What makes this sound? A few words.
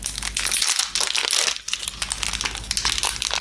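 candy wrapper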